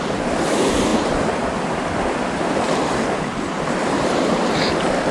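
Steady rushing noise of wind on the microphone mixed with the stream's water.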